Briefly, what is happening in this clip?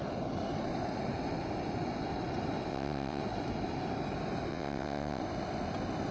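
Canister backpacking stove burning under a pot of water as it comes to the boil.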